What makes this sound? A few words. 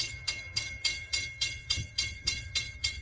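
crossing bell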